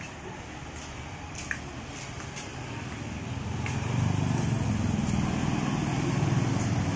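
Road traffic, motorcycles and cars going by, with a low engine rumble that swells about halfway through and stays loud to the end.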